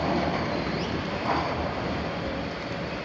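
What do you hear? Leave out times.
Liebherr 974 demolition excavator's engine and hydraulics running steadily while its shear tears at the sheet steel of an oil tank wall.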